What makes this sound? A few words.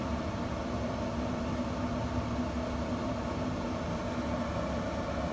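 smoker fan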